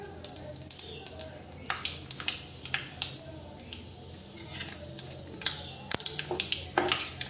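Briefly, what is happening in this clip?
Panch phoron (Bengali five-spice seeds) sizzling and crackling in hot oil in a kadhai, a steady hiss with many irregular sharp pops as the seeds fry.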